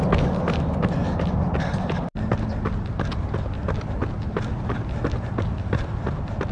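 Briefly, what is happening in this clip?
Running footsteps of Nike Vaporfly Next% 2 carbon-plated racing shoes on asphalt, a quick steady patter over a low rumble of movement and air noise.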